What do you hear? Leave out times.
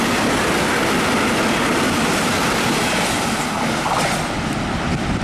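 Container freight train hauled by a Bombardier Traxx electric locomotive passing close by: a steady loud rumble and rattle of the wagons, with a wavering high squeal from the wheels.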